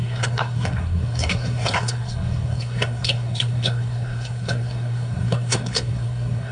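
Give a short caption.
A bearded dragon chewing superworms.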